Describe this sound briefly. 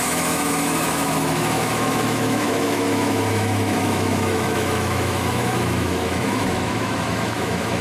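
Lamborghini Veneno Roadster's 6.5-litre V12 starting.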